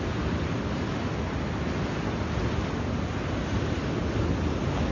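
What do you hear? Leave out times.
Sea surf washing and breaking against rocks as a steady rush, with wind buffeting the microphone.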